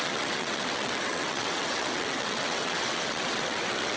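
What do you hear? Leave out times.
Electric motor and pusher propeller of a Bixler 3 model plane whining at a steady pitch in flight, heard from the onboard camera with wind rushing over its microphone.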